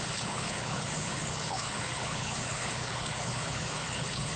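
Steady, faint outdoor background noise with a low constant hum, broken by a few small clicks.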